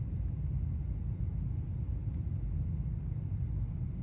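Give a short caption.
Steady low rumble of an airliner's engines and airflow heard inside the cabin on final approach, even throughout with no distinct knocks or changes.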